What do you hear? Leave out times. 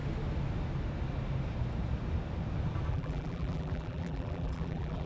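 Steady low rumble of a stationary vehicle's engine and street traffic, heard from inside the vehicle.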